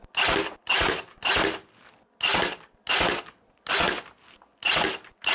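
Ryobi cordless brad nailer firing eight times, nailing plywood blocks onto a door frame: sharp single shots, irregularly spaced about half a second to a second apart.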